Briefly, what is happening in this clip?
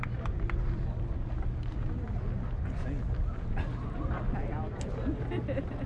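Spectators chattering in a ballpark's stands.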